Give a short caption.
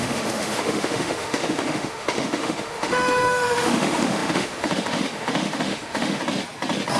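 Passenger coaches rushing past at high speed, their wheels clattering rapidly over the rail joints. Locomotive horns sound in short blasts several times.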